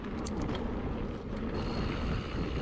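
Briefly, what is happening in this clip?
Mountain bike riding fast down a rough, rocky trail: tyre noise on dirt and stones with frequent knocks and rattles from the bike, and wind buffeting the microphone.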